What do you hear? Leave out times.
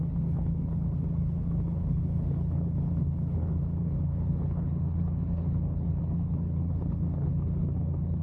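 Motorcycle cruising at a steady speed on a highway: a constant, unchanging engine drone with wind and road rumble on the bike-mounted microphone.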